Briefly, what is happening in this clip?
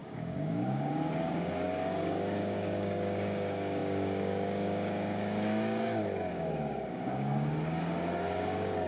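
Toyota Land Cruiser 70's engine revving hard as the truck is winched through deep mud ruts.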